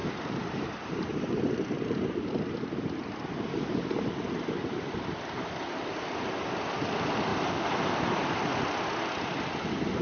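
Surf breaking and washing in the shallows, with heavy wind buffeting on the microphone as a steady low rumble.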